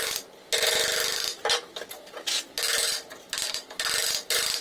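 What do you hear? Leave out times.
Sharp bench chisel pushed by hand, paring shavings off a small wooden block, each cut a crisp slicing hiss.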